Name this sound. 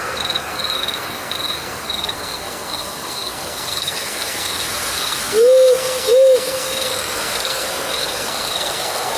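owl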